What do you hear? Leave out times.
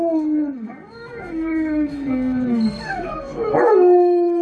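Alaskan Malamute howling: three long howls, each sliding down in pitch.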